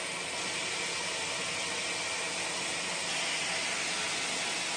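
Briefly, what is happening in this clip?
Band sawmill blade cutting lengthwise through a wadang (Pterospermum javanicum) log, a loud, steady sawing noise over the running mill.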